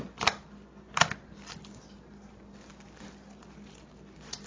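Thick white slime with fishbowl beads being pressed and stretched by hand, giving a few sharp clicking pops as trapped air bubbles burst, the loudest about a second in and two quick ones near the end.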